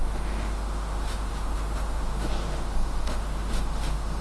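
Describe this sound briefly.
Pencil scratching across paper in short, irregular sketching strokes.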